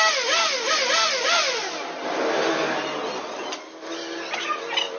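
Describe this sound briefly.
Metal hand tools clinking as a Kawasaki KLX engine is dismantled.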